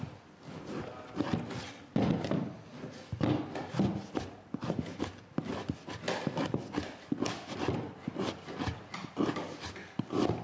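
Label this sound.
knife chopping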